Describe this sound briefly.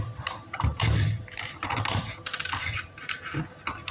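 Plastic Lego Technic parts clicking and snapping as pins and lift arms are pressed together and handled, in irregular sharp clicks and small knocks.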